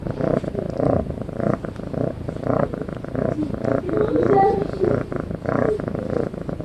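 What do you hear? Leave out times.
Young grey tabby cat purring softly while being petted.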